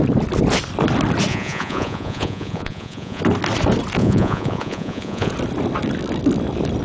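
Wind buffeting the camera microphone in irregular gusts over open water.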